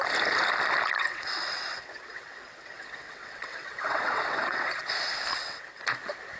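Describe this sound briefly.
Scuba diver breathing through a regulator underwater.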